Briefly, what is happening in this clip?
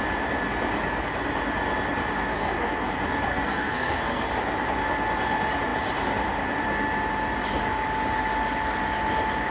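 Odakyu 8000 series field-chopper-controlled electric train running, heard from inside the car.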